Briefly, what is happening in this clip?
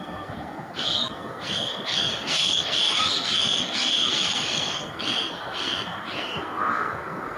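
Birds calling.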